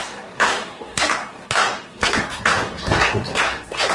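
Rhythmic hand clapping, about two claps a second, the encouraging clapping of a fighter's cornerman. A few dull low thuds sound underneath.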